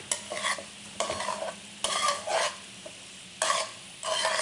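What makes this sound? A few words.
skillet stirring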